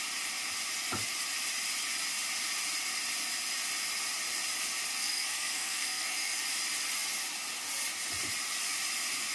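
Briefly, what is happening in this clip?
Large vertical band sawmill running with a steady high hiss as boards are fed through its blade, with a few short knocks of wood being handled on the table.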